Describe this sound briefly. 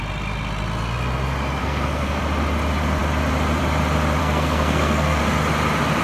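1995 Ford AeroMax L-9000 truck tractor's diesel engine running as the truck drives.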